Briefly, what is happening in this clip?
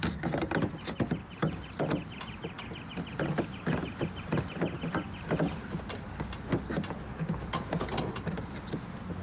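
Replacement exterior door handle being worked into the door of a 1997 Lexus ES 300: irregular clicks and knocks of its plastic housing and metal lock mechanism against the door's sheet metal.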